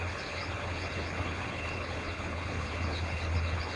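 Distant old-type Hokuriku Railroad electric train with nose-suspended traction motors running, heard as a steady low rumble. Small birds chirp rapidly and repeatedly over it.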